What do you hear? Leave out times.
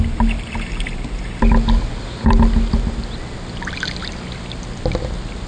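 Kayak paddle strokes on an inflatable Advanced Elements AdvancedFrame kayak: the blades dipping and splashing.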